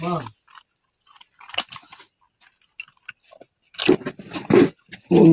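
Dogs crunching and chewing pieces of cake, with a few sharp, loud crunches about three and a half seconds in.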